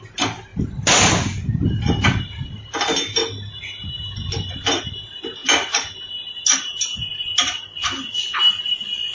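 Steel tools and diesel injector nozzle parts being handled in a bench vise: scattered metallic clicks and knocks, one louder knock about a second in. A steady high-pitched tone runs underneath from about one and a half seconds in until near the end, and a short burst of hiss comes near the end.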